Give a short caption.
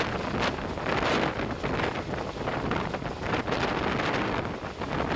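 Wind buffeting the microphone held out of a moving passenger train's window, over the running noise of the train on the track, in irregular gusts.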